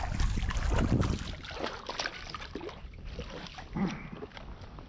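A hooked sheepshead splashing and thrashing at the water's surface beside a kayak, loudest in the first second and a half. Then quieter scattered knocks as the fish is swung up to the kayak.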